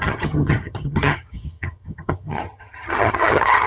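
Plastic storage bins and lids being handled and set on shelves: a run of knocks and clatters with a louder knock about a second in, then a brief rustle near the end.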